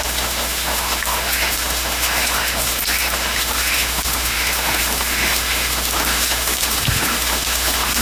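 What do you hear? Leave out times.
Steady rain falling with many small drips and ticks, while domestic waterfowl call: scattered calls early on.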